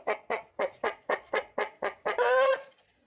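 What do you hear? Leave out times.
Bangkok game rooster calling loudly and repeatedly.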